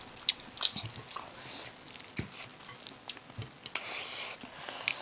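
Close-up eating sounds of rice and chicken gravy eaten by hand: chewing with scattered short wet smacks and mouth clicks at irregular intervals.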